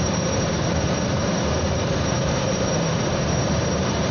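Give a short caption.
Boeing 929 jetfoil's gas turbines running with a steady high whine as the vessel manoeuvres slowly away from the pier.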